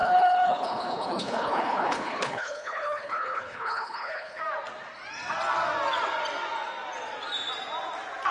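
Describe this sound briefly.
Live basketball game sound in an indoor arena: the ball bouncing on the court, short sneaker squeaks, and voices of players and spectators echoing in the hall.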